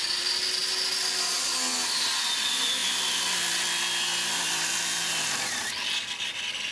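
A handheld power tool running hard, its high whine sagging in pitch as it is pressed into the work and climbing again near the end.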